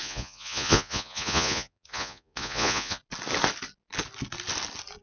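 Clear plastic bag crinkling in a series of short, irregular rustles as a packaged cross-stitch canvas is handled.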